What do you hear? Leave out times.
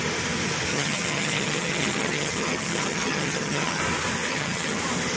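Muddy water gushing steadily from a broken water line into an excavated pit, a continuous rushing of water, with the excavator's diesel engine running underneath.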